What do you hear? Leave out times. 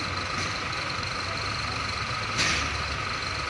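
Hino container truck's diesel engine running at low revs as the rig manoeuvres slowly.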